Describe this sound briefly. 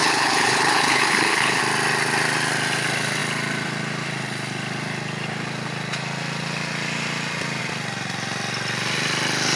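Walk-behind tractor engine running steadily.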